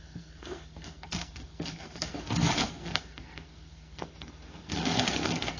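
A cat's plastic cone collar scraping and bumping against a cardboard box as the cat pushes into it, with scattered clicks and two bursts of rustling, one about two and a half seconds in and one near the end.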